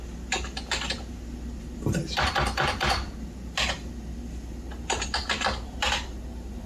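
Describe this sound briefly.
Computer keyboard being typed on: short bursts of a few keystroke clicks each, with pauses between the bursts.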